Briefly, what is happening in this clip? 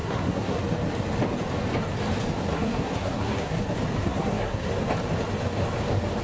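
Narrow-gauge railway carriage running along the track, heard from inside: steady running noise with a continuous hum.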